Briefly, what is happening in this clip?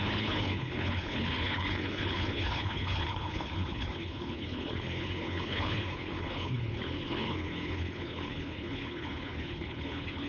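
Off-road vehicle's engine running as it drives over rough trail.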